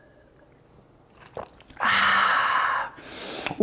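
A man drinking, quiet at first, then a small mouth click about one and a half seconds in, followed by a loud breathy 'ahh' exhale lasting about a second after he swallows, trailing off into softer breathing.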